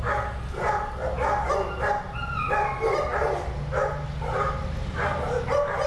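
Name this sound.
dog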